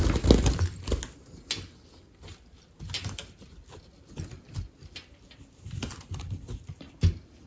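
Fabric cage cover rustling as it is pulled up and fitted over a small wire birdcage, with light clicks and knocks of the cage being handled. One sharper knock comes near the end.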